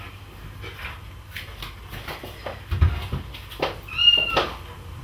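A kitten meows once, briefly, near the end, over a few light knocks and a soft thump from someone moving about the room.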